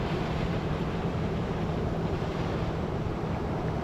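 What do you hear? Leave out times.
Ocean waves breaking and washing over rock ledges in a steady surf wash, with wind rumbling on the microphone.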